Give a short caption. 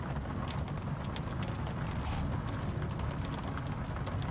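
Heavy rain heard through a closed window.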